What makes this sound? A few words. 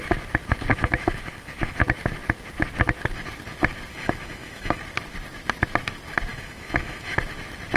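footsteps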